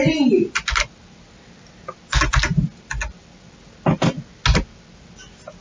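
Computer keyboard keystrokes in small groups: a couple of taps about a second in, a quick run of several keys around two and a half seconds, and two more taps past the four-second mark.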